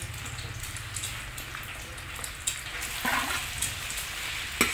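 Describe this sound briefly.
Bok choy and minced garlic sizzling in a hot metal wok while a metal spatula stirs and tosses them, scraping and clacking against the pan at irregular intervals over a steady sizzle.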